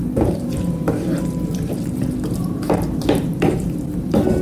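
Wooden spoon stirring tomatoes, peppers and onions frying in a nonstick pan, with a soft sizzle under it and several sharp knocks of the spoon against the pan.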